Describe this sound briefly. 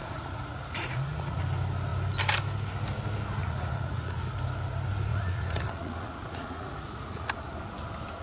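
Insects singing in a steady, continuous high-pitched chorus.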